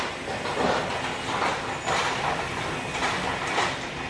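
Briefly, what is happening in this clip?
A heavy machine's engine running steadily.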